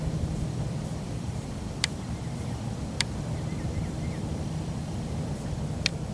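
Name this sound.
ambient noise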